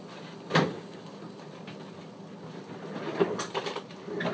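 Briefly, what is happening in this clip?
Kitchen drawer or cupboard being opened and shut and a utensil taken out.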